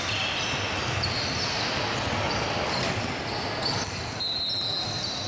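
Sounds of a youth basketball game on a wooden gym floor: the ball being dribbled, and short high sneaker squeaks as players cut and stop.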